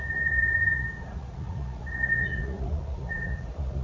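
A faint, steady, high whistling tone that holds one pitch. It sounds three times: a long stretch near the start, a shorter one about two seconds in, and a brief one near the end.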